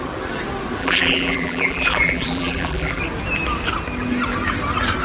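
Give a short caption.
Birds calling in a string of short, high chirps, with a few soft knocks among them.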